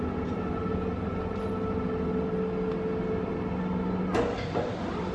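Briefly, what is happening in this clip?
Industrial machine running with a steady hum made of several held tones.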